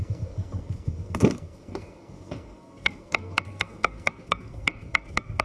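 Chef's knife chopping garlic cloves on a wooden cutting board: a single knock about one and a half seconds in, then from about halfway a steady run of quick knocks, about four a second.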